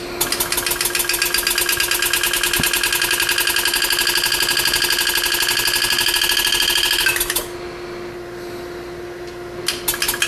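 Enset pneumatic engraving handpiece hammering a graver through metal as it cuts a flare cut. Rapid even ticking, about ten strokes a second, grows louder for several seconds and stops about 7.3 s in. It starts again about 10 s in for the next stroke of the cut.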